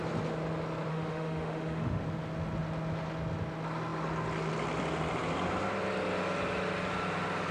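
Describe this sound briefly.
Diesel engines of a tractor and a self-propelled forage harvester running steadily while chopping maize.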